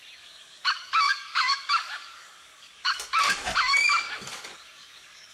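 Hinges of a black metal swing gate squealing in short, honk-like creaks as the gate is pushed open, in two bursts, with a dull clank of the metal leaf about three and a half seconds in.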